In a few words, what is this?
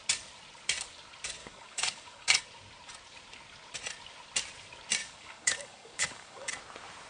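knocking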